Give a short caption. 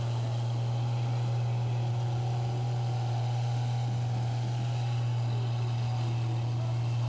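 Mud bog pickup truck's engine running hard at a steady, unchanging pitch as the truck churns slowly through deep mud, with crowd voices faint underneath.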